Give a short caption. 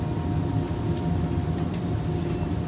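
Interior sound of an SMRT Kawasaki C151 train.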